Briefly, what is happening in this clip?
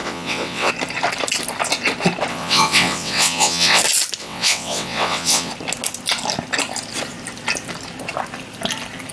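Close-miked eating of thick, cold, spicy jjolmyeon noodles: slurping strands and wet chewing with many small clicks and smacks, with a few louder slurps along the way.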